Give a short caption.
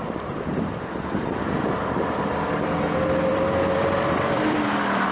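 Vintage London Transport RT double-decker buses driving past with their diesel engines running.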